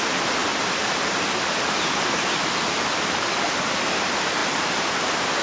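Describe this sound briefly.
Small forest stream rushing over rocks in a steady, even wash of water noise.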